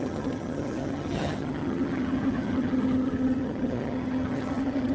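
Steady low hum and rumble inside a compartment passenger coach, with a single knock about one and a half seconds in.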